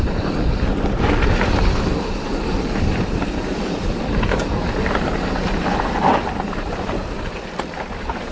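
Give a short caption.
Mountain bike riding along a dirt trail: wind on the chest-mounted camera's microphone over a steady low rumble of the tyres.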